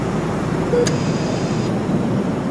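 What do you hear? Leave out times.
A low, steady rumbling drone.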